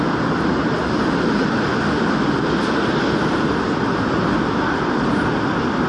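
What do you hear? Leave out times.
Daegu Metro Line 2 subway train running through a tunnel, heard from inside the train: a steady rumble of wheels on rail.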